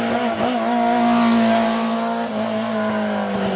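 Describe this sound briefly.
Rally cars at full speed on a tarmac stage, engines revving hard and rising and falling in pitch through the gears as they pass. There are several separate passes.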